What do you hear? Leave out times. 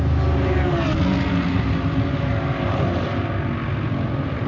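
Several track-day cars at speed on the circuit, their engine notes overlapping.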